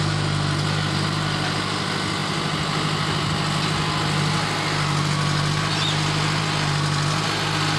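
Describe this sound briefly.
JCB backhoe loader's diesel engine running steadily, a low even hum that swells and eases slightly now and then.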